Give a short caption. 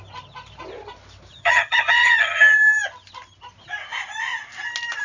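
Gamecock roosters crowing again and again, several birds overlapping, with quick runs of clucks between the crows.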